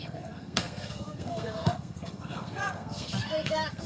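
Sepak takraw (boloc-boloc) ball kicked back and forth in a rally: three sharp hits, the first two about a second apart, the third about two seconds later. Spectators' voices and shouts go on throughout.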